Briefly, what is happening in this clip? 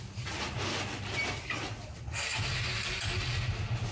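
Rustling and rubbing noises over a steady low hum.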